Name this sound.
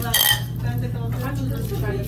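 utensil on dish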